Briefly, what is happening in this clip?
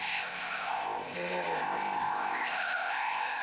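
Cars driven hard through a slalom corner, engines running at high revs with tyres squealing as they slide.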